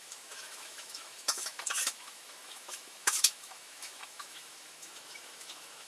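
Scattered light clicks and taps, with a few sharper ones about one and a half, two and three and a half seconds in.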